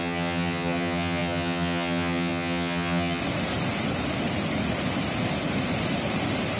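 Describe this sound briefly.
Broad waterfall in heavy flow, many white-water strands pouring over a rock ledge into a churning pool: a loud, steady rush of falling water.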